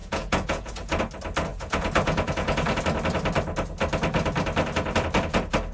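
A cat's front paws rapidly tapping and slapping against mirror glass as it bats at its own reflection: a quick, uneven run of sharp taps, several a second.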